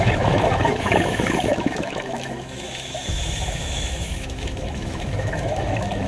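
Scuba diver breathing through a demand regulator underwater: a gurgling rush of exhaled bubbles, then a hiss of the inhale about two and a half seconds in, then bubbles again.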